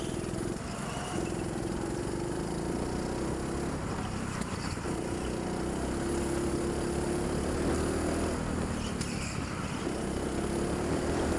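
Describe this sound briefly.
Go-kart engine heard onboard, running hard and rising and falling in pitch over and over as the kart speeds up on the straights and backs off into the corners.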